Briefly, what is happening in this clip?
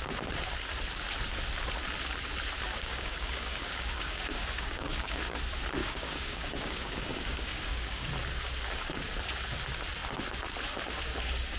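Steady rain hiss with irregular sharp taps of single drops landing close by. A low steady rumble runs underneath.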